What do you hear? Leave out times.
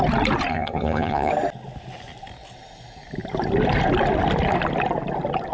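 Scuba diver's regulator exhalations heard underwater.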